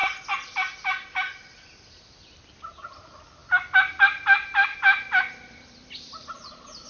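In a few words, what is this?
turkey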